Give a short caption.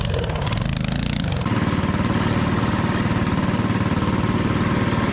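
Small single-cylinder mini bike engines running, joined in quick cuts.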